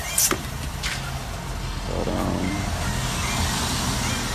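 Steady low rumble of a motor vehicle running, swelling a little about two seconds in, with a few faint short high chirps and light clicks over it.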